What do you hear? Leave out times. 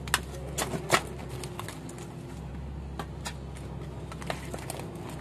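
Scattered crackles and sharp snaps of snake plant leaves being pulled and stripped by hand in a pot, the plants hard to pull out because of their dense roots. A low steady hum runs underneath.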